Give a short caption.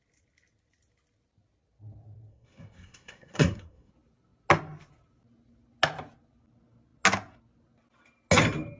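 A small metal hatchet knocking against glass beer bottles.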